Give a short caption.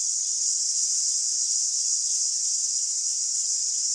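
A steady, high-pitched chorus of insects.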